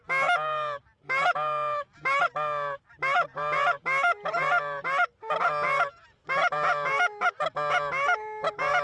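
Loud, rapid goose honking and clucking, one call after another about two or three times a second, with a few short breaks.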